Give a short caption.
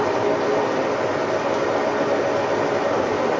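Milling machine running a boring bar through the drive-mount casting of a Pratt & Whitney lathe: a steady mechanical noise with a faint whine of gears running through it.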